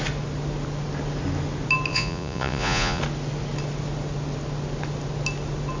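Wooden chopsticks clinking against a bowl of instant noodles as the noodles are stirred and lifted: about five light clinks, each ringing briefly, two around one and a half seconds in and three more near the end. A low steady hum runs underneath.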